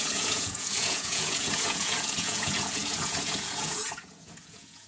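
Kitchen tap running water into a metal pot of rice in a stainless-steel sink, as the rice is washed for cooking; the flow stops suddenly about four seconds in.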